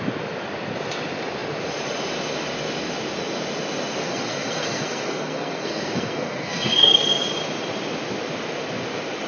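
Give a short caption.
KiHa 40 diesel railcar rolling slowly over yard tracks and points.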